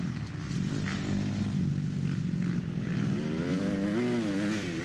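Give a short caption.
Motocross bike engine revving up and down again and again as the rider accelerates out of turns and shifts through the gears on a dirt track.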